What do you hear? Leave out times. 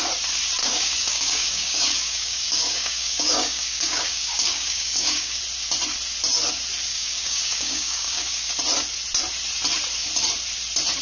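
Shelled mussels sizzling as they sauté in oil in a metal wok, with irregular clinks and scrapes of a metal ladle against the wok as they are stirred.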